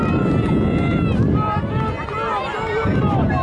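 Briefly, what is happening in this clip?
Several spectators' voices at once, overlapping calls and shouts of encouragement for runners passing on a track.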